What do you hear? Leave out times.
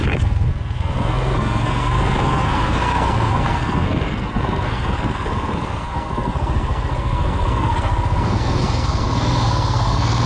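Royal Enfield Himalayan's single-cylinder engine running steadily under way on a dirt lane, with road and wind noise.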